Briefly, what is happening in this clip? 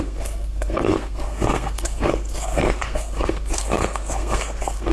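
Chunks of crushed frozen ice bitten and chewed close to a lapel microphone.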